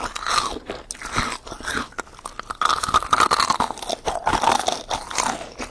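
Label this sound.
chewing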